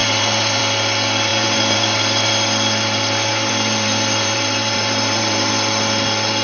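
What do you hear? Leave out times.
CNC milling spindle running steadily while its long cutter mills a foam block: a constant low hum with several faint steady high tones over a soft hiss.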